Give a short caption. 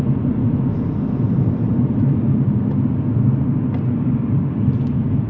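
Steady low rumble of a car's engine and tyres heard from inside the cabin while driving at road speed and round a roundabout.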